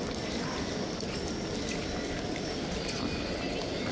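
Busy outdoor crowd ambience: a steady low hubbub with scattered light clicks and footfalls.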